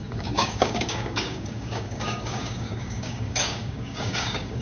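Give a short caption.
Cutlery and dishes clinking at a buffet counter: scattered sharp clinks of serving spoons and plates over a steady low hum.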